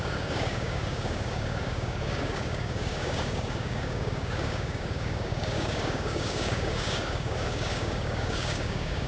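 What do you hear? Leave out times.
Fast creek water rushing and churning over rocks in a steady, loud wash, with wind buffeting the microphone.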